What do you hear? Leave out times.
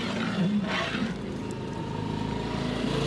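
Large pot of chicken masala boiling hard over a full gas flame, a steady bubbling and burner noise, while a metal ladle stirs through it.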